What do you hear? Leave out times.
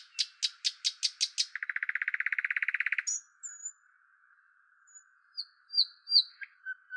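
A songbird singing in phrases of chirps, repeated whistled notes and fast trills, with short pauses between phrases. A faint steady hiss lies under it.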